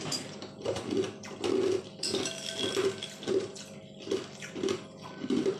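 Close-miked eating sounds over a glass bowl of fruit in liquid: a regular pulse about one to two times a second, with small clicks and wet sounds.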